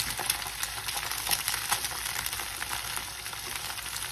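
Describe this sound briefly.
Food frying in a pan: a steady sizzle with many small crackles.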